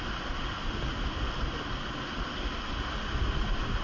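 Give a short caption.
Steady rushing of an underground cave stream.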